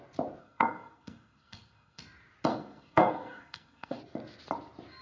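Wooden pestle pounding in a stone mortar, crushing garlic and ginger into a paste: about a dozen dull knocks at roughly two a second, some harder than others.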